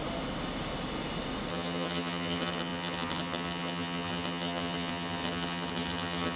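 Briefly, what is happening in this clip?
A steady, unchanging mechanical drone with a faint high whine, like a large engine or machine running continuously.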